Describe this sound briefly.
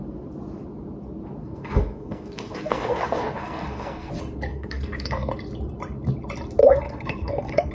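Kitchen sounds.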